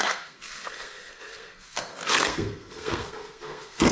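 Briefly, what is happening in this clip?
Steel mason's trowel scraping wet mortar across a fieldstone, buttering it before it is set.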